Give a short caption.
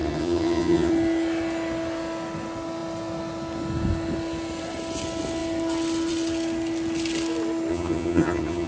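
Shop vacuum running with a steady whine, its ribbed hose sucking up debris from a carpeted compartment floor.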